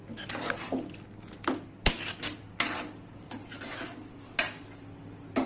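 Steel ladle stirring a thick chicken curry in a metal kadai, scraping and knocking against the pan in irregular clinks, the sharpest about one and a half seconds in.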